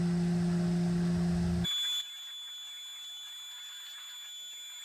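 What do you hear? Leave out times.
Tormach PCNC 440 CNC mill running with a steady low hum while a ball end mill engraves a line into a brass coin.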